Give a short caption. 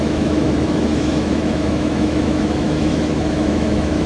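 Steady mechanical hum with one constant low tone, unchanging throughout: the room's background noise from a running appliance or fan.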